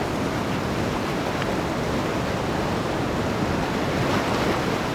This recording was made in a place named El Charco Azul. Up in an artificial wall that limits the pool and the ocean. In that pools the local artisan live some time the winker to soft it before manipulate. Whith that soft winker they make different useful objects as baskets o big saddlebags used in agriculture.